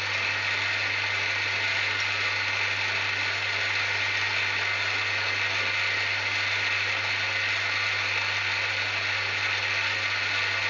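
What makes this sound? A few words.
milling machine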